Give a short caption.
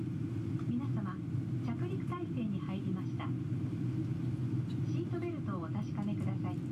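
Steady low cabin roar of an ANA Boeing 777-200 in flight, the engine and airflow noise heard from a seat inside the cabin.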